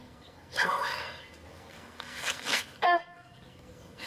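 A man sobbing without words: two loud, breathy sobs, then a short high-pitched cry about three seconds in.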